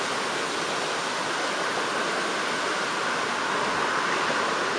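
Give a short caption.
Steady rush of wind through a stretch of trees, an even hiss without breaks or gusts.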